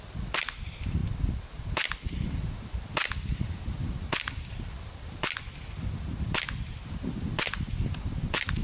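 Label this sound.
airsoft pistol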